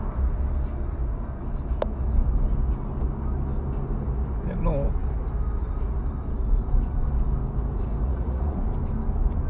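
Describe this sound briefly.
Car driving, heard from inside the cabin: a steady low engine and road rumble.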